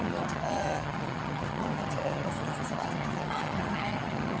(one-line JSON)
{"title": "S-Café Friedenau, Berlin, Deutschland - S-Café Friedenau", "date": "2013-07-19 12:30:00", "description": "the s-café in friedenau (a berlin district) is located near the rails of the s-bahn, so you hear the train passing every 10 minutes. people are chatting and drinking coffe on the litte square in front of the station.", "latitude": "52.47", "longitude": "13.34", "altitude": "48", "timezone": "Europe/Berlin"}